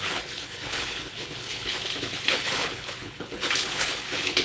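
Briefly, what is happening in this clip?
Hands rummaging through packing material in a box: faint, irregular rustling and crinkling.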